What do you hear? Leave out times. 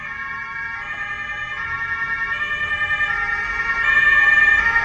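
German emergency-vehicle two-tone siren (Martinshorn) alternating steadily between two pitches as ambulances pass in traffic.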